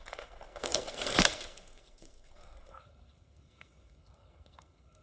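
Crunching and scuffing in deep snow, loudest a little over a second in and dying away by about three seconds, leaving only a few faint ticks.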